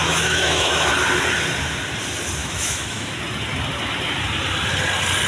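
Steady low hum of motor traffic, with one vehicle passing and growing louder about half a second to one and a half seconds in.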